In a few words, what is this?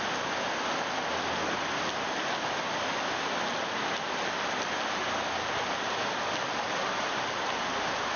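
rain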